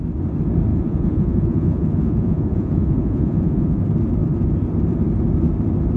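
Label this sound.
airplane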